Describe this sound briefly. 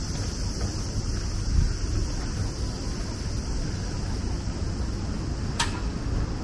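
Outdoor street noise: a steady low rumble of road traffic mixed with wind on the microphone.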